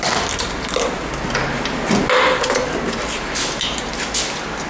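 Irregular clinks, knocks and rustles of metal parts and a spray can being handled on a workbench.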